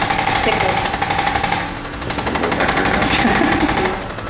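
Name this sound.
massager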